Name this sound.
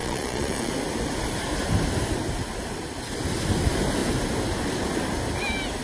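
ocean waves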